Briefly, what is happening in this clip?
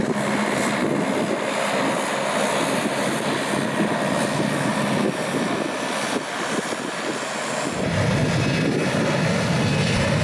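A Saab 340 twin turboprop taxis past.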